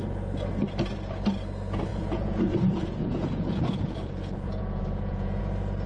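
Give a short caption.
Mini excavator's diesel engine running steadily while the bucket digs the trench.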